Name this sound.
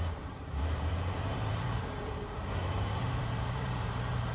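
truck engine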